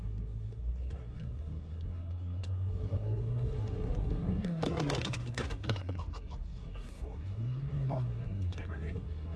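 Car engine heard from inside the cabin, revving up and dropping back twice as the driver tries to make the car slide on a wet road. A short burst of noise comes about four and a half seconds in.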